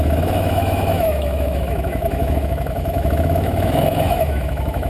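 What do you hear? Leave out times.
Can-Am Outlander 650 XMR ATV's V-twin engine running under load on a trail climb. The engine note rises and falls with throttle.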